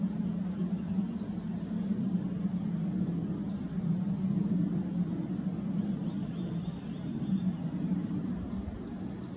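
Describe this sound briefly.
A steady low drone that swells gently and never stops, with faint, brief high chirps and calls of small birds scattered through it.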